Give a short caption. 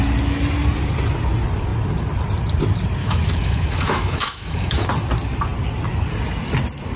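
Keys jangling and a door lock clicking as a glass shop door is unlocked and opened.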